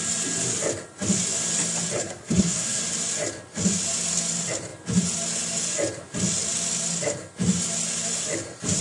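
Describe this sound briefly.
AnaJet mPower direct-to-garment inkjet printer's print-head carriage shuttling back and forth over a black T-shirt.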